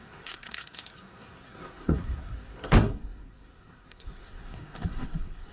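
A few light clicks, a thump and then one loud slam a little over two and a half seconds in, followed by low rumbling and knocking, like gear being handled and a door or lid shut.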